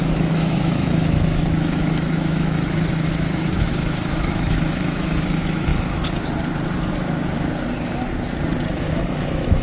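Steady rushing wind and tyre noise from riding a bicycle on a paved road, with a continuous low hum underneath.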